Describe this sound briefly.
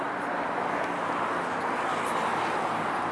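The GE GEnx engines of a Boeing 747-8 running as it turns onto the runway and lines up.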